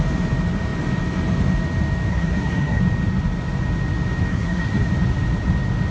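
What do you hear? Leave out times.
Helicopter cabin noise in level flight: a steady, heavy low drone of the rotor and engine, with a thin high whine running over it.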